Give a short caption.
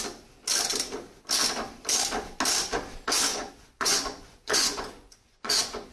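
Hand ratchet wrench clicking in repeated strokes, fitting bolts on a VW Type 1 engine. The strokes come in bursts with pauses between them.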